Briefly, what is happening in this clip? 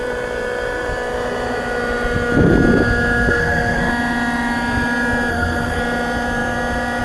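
Thunder Tiger Raptor 50 V2 model helicopter's two-stroke nitro glow engine and rotors running loudly at a steady pitch while the model flies and sets down.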